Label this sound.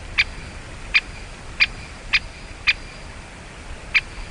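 woodpecker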